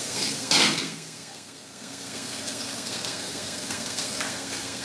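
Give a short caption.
Stir-frying in a steel wok over a gas burner: a steady sizzle, with a metal ladle scraping and clinking against the wok and a few louder clangs. A steady low hum runs underneath.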